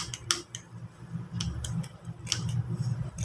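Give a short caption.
Scissors cutting, a series of faint, irregular snips.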